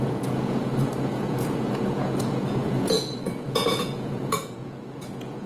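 Metal fork and spoon clinking against a ceramic plate while eating rice: a steady background hum, then three sharp clinks in the second half.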